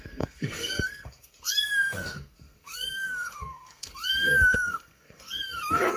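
Young kittens mewing: about five short, high-pitched calls, each rising and then falling in pitch. There is a sharp tap right at the start.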